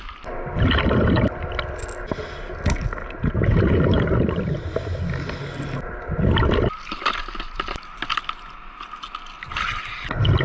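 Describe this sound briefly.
Scuba regulator breathing heard underwater.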